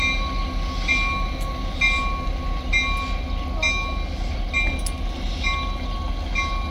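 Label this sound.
diesel locomotive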